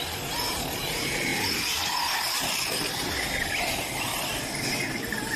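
Radio-controlled off-road trucks driven hard on a dirt track: motors whining up and down in pitch over the noise of tyres on loose dirt, loudest between one and a half and two and a half seconds in.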